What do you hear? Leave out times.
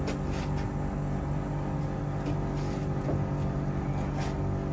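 Scattered light knocks and taps of wedge sandals stepping and turning on a wooden deck, over a steady low mechanical hum.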